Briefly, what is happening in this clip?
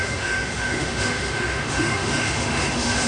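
Commuter train of bilevel passenger coaches approaching and passing on the rails.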